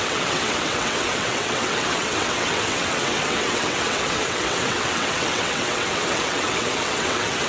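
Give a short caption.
Small mountain-brook waterfall pouring over rock into a shallow pool: a steady, even rush of falling and splashing water.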